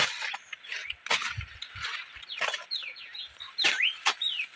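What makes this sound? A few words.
birds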